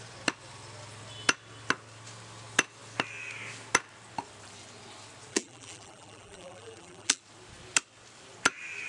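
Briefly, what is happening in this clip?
Heavy butcher's cleaver chopping goat meat and rib bone on a wooden log chopping block.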